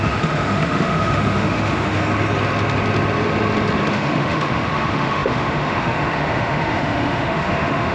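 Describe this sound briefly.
HO scale model train running along the layout.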